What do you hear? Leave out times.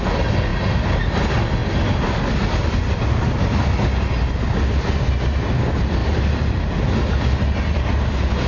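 Ballast hopper cars of a freight train rolling past: a steady deep rumble of steel wheels on rail, with a constant run of clicks and knocks from the wheels and cars.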